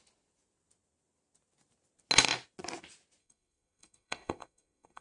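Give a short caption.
Handling noises of small craft tools on a desk.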